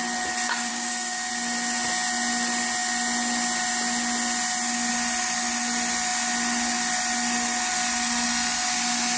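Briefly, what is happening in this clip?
Router with a 1/4-inch cutter milling into an aluminum plate, a loud steady whine.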